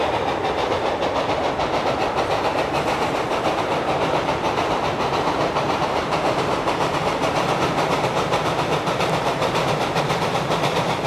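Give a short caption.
Steam-hauled freight train: Western Maryland 2-8-0 steam locomotive 734 working past with its freight cars rolling and clattering over the rails.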